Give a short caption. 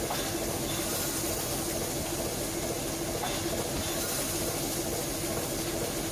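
Standing steam locomotive blowing off steam.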